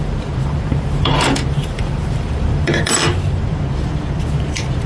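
A few short, light metallic clicks and clinks from a crochet hook being set down and small scissors being picked up to cut the yarn. The loudest comes about three seconds in.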